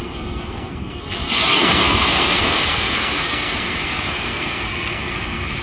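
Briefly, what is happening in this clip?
Small sea waves breaking and washing up a sandy beach.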